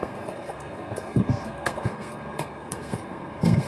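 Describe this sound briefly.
Spoons clinking and scraping on plates as children eat: scattered, irregular sharp clicks and knocks over a steady low background noise.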